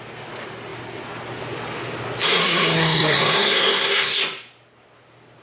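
Cordless drill driving a self-tapping screw into the steel frame: the motor runs hard for about two seconds, its whine falling in pitch as the screw bites, then cuts off suddenly.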